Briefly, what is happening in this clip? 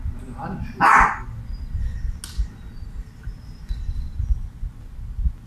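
A small pet dog barking.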